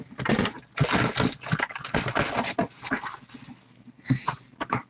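Hands opening a box of trading cards, tearing and crinkling its wrapping: a fast run of rustles and crackles that lulls briefly about four seconds in.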